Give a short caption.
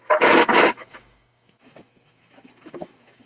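Handling noise from the old metal spark plug cleaner being taken apart.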